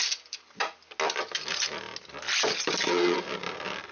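Two Beyblade spinning tops in a plastic stadium, clattering and scraping against the floor and each other in a run of clicks and rasps as they spin.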